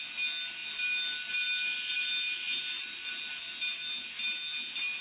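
Narrow-gauge K-27 steam locomotive 463 working slowly out of the yard: a steady steam hiss with several high, whining tones held over it and no distinct exhaust beat.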